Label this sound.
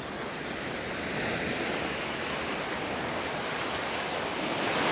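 sea waves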